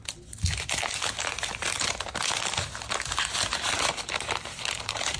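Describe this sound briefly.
A wax-paper trading-card pack being torn open and crinkled by hand.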